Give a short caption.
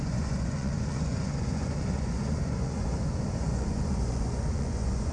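Claas Dominator combine harvester running: a steady heavy engine drone with the whirr of its threshing machinery.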